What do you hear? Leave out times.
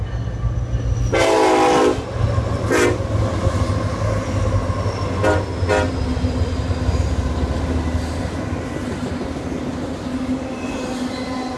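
Union Pacific diesel locomotive horn sounded in a pattern of two short blasts, one long and one short.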